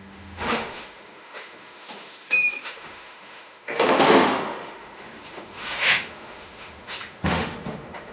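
Elevator car's steady low hum stops with a clunk about half a second in. A click and a short high chime come about two seconds later, then the sliding doors run with a rush of noise, followed by a couple of knocks.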